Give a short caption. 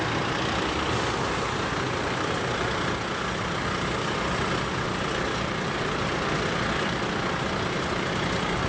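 Diesel engines of a column of fire engines idling steadily, with no siren sounding.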